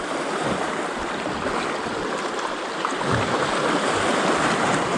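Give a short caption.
Sea waves washing over a rocky shoreline.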